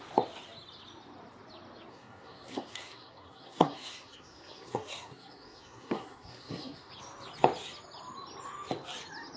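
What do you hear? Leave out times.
Axe chopping kindling on a wooden stump.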